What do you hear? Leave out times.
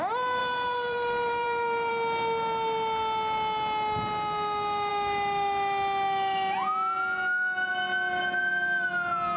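Fire truck sirens on a responding fire engine, over road and engine noise.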